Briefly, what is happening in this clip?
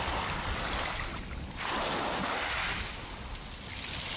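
Small sea waves lapping on a pebble beach.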